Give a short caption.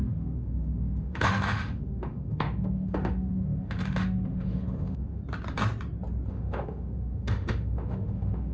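Small metal bag fittings, D-rings and swivel snap hooks, clinking and clicking against each other and a plastic compartment box as they are picked up and dropped in by hand. The clicks come irregularly.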